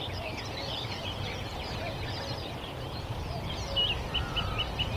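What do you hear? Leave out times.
Songbirds singing in a chorus of short, high chirps and trills.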